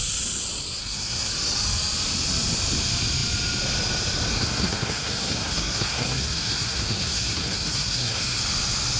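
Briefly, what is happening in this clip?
Zip line trolley's pulley wheels whirring along the steel cable.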